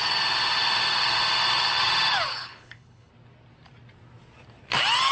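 Electric drill spinning the input shaft of a Tuff Torq K46 hydrostatic transaxle on the bench, bleeding trapped air from its pump and drive motor. It runs with a steady whine, spins down about two and a half seconds in, and after a short pause starts again near the end.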